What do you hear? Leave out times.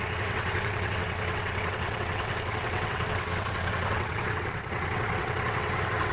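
Tractor diesel engine running steadily with a strong low hum.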